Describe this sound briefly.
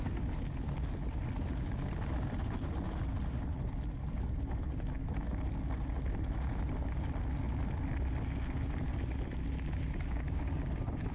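Steady rush of wind buffeting the camera microphone, with the knobby tyres of an electric mountain bike rolling over gravel as it is ridden at speed.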